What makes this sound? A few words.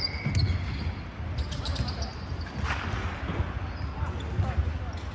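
basketball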